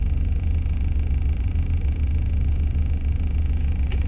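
Steady low rumble of a car, heard from inside the cabin, with no other distinct event.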